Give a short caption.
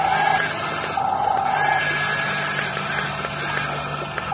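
Small electric gear motors of a Yigong RC toy excavator whining.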